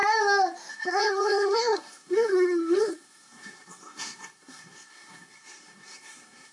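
A toddler's high-pitched voice giving three drawn-out, wavering "aah" calls in the first three seconds, then falling quiet except for faint soft knocks.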